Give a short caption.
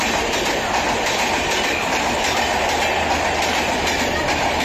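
A passenger train passing through the station without stopping sounds its horn in two long blasts.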